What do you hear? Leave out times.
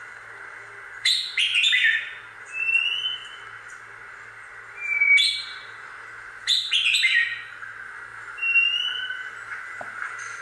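A bird calling repeatedly.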